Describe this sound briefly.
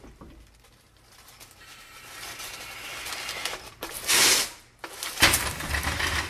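Metal hardware clinking and clattering as hitch bolts and tools are handled.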